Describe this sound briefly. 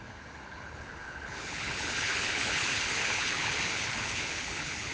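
Washworld Razor Edge touchless car wash spraying a car.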